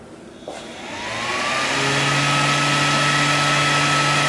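Ender 3 V2 3D printer switched on: a small click, then the hot end cooling fan spins up with a rising whine and settles into a steady whir. The fan runs continuously whenever the printer is powered.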